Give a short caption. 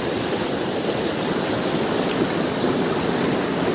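Fast river water rushing over boulders close to the microphone: a loud, steady whitewater noise.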